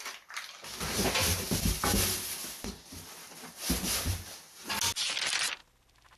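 Office chair parts being unpacked from a cardboard box: irregular rustling and crinkling of plastic wrapping with scraping and knocks of cardboard. It stops abruptly about five seconds in, leaving only a faint steady background sound.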